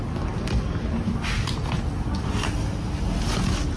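Plastic-wrapped packs of clothing being handled, crinkling and crackling in a run of short sharp crinkles and taps over a low room hum; the sharpest comes near the end.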